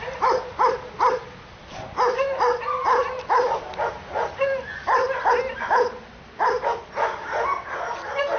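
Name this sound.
dog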